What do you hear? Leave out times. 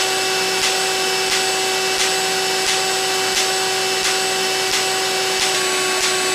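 Smoke evacuator suction running with a steady rushing hiss and whine, under a regular train of clicks from the LightPod Era laser handpiece firing its pulses during ablative skin resurfacing.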